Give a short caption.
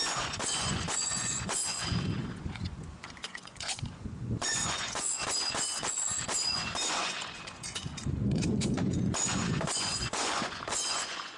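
Handgun shots fired in quick strings, several shots per string, with short pauses between strings.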